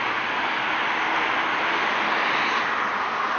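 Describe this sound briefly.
Steady noise of heavy traffic on a multi-lane highway: tyres and engines of many passing cars and trucks, an even hiss with no single vehicle standing out.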